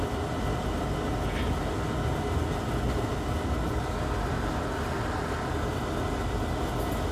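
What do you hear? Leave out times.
Hot air rework station blowing a steady rush of air while it desolders a small surface-mount chip from a laptop logic board.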